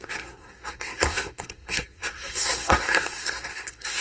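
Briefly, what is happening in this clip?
Paper sticker sheets being handled: soft, intermittent rustling and crinkling, with a few sharp clicks or taps.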